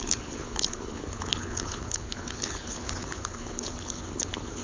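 Kitten purring steadily, with scattered small clicks over the purr.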